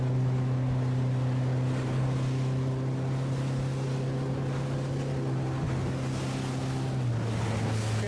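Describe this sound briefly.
Motorboat engine running steadily under way.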